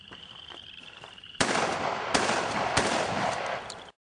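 A gun fires about one and a half seconds in, a sharp crack followed by a loud, noisy stretch with three or four more sharp cracks, then the sound cuts off abruptly. Before the shot, a steady high chirring trill of frogs or insects.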